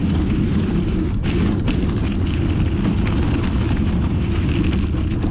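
Wind buffeting the microphone of an action camera on a mountain bike descending a gravel trail, a loud steady low rumble mixed with tyre noise on the loose surface. A couple of sharp clicks come about one and a half seconds in.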